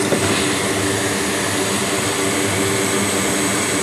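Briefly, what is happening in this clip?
Steady whir of a fan or blower with a low hum, running evenly throughout.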